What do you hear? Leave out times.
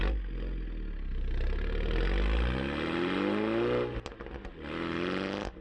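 Mini John Cooper Works turbocharged four-cylinder heard at its tailpipes through a sports catalytic converter and JCW Pro exhaust, loud.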